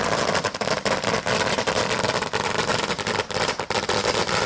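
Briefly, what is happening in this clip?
Long strings of red Chinese firecrackers going off on the ground in a continuous, rapid, dense crackle of sharp bangs.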